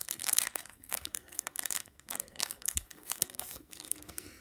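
An O-Pee-Chee hockey card pack's wrapper being torn open and crinkled, a dense run of quick crackles, as the stack of cards is slid out of it.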